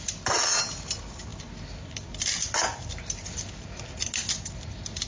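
Metal bangles clinking against one another as they are worked onto a wrist: a scatter of light clicks, with a short rustle about half a second in and another around two and a half seconds in.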